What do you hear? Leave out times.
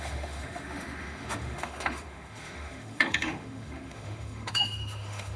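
Metal drum-brake parts (shoes, return springs and adjuster) clicking and clinking as they are worked off the backing plate.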